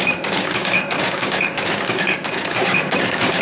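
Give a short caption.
English-made Monotype composition caster, converted for casting strip material, running.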